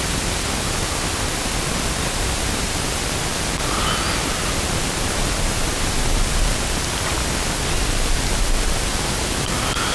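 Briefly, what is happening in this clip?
Steady hiss of an open microphone's noise floor, with a few faint, brief soft sounds over it.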